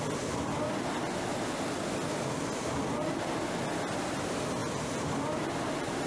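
Concept2 indoor rower's air-resistance flywheel fan whooshing under steady rowing. The rush of air swells once per stroke, about every two and a half seconds, at around 25 strokes a minute.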